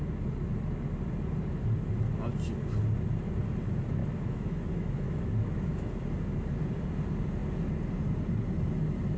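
Heavy truck's diesel engine running low and steady as the truck creeps along in slow, backed-up traffic.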